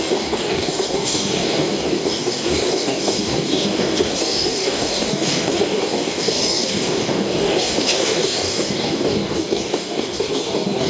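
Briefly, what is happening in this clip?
Freight wagons loaded with long steel rails rolling through railway turnouts: a steady rumble of wheels over the points, broken by repeated metallic clangs and ringing as the ends of the carried rails knock together at the switches, with brief high wheel squeals.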